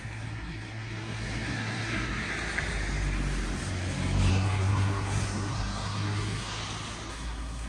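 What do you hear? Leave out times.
A motor vehicle passing by.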